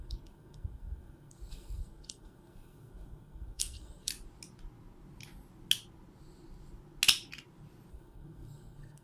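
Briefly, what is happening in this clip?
Glock 26 pistol parts being handled and reassembled: scattered clicks and clacks of the steel slide and barrel against the polymer frame.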